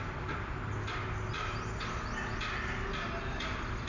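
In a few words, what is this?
ticking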